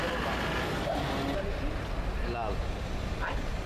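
Steady outdoor background noise, like distant traffic or machinery, with a few brief snatches of people's voices.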